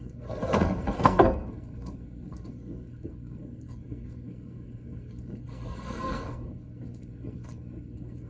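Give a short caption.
A spatula spreads thick sourdough batter across a hot cast-iron skillet.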